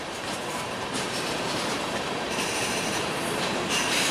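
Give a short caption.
Covered hopper cars of a freight train rolling slowly past, wheels clicking over rail joints with intermittent high-pitched wheel squeal.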